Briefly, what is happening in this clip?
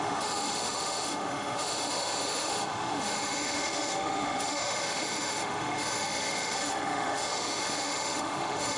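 Brown & Sharpe 1236 Micromaster hydraulic surface grinder running, its wheel motor and hydraulics giving a steady hum.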